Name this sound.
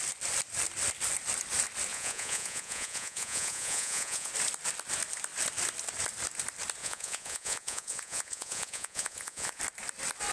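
applause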